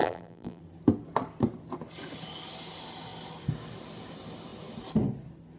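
Plastic drink bottle handled with a few sharp knocks and clicks, then water runs from a tap into it for about three seconds and shuts off, followed by more knocks as the bottle is set down and handled.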